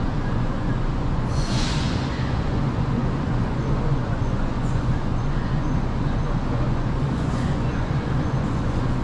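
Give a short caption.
Dalian Metro Line 12 train running, heard from inside the carriage: a steady low rumble of wheels and drive.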